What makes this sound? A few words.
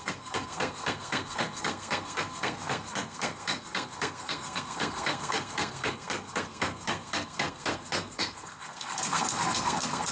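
power hammer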